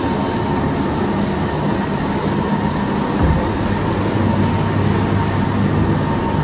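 Steady mechanical hum and rumble with a faint high whine; a deeper hum comes in about three seconds in.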